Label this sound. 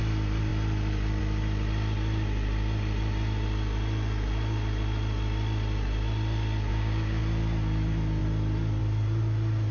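motorcycle engine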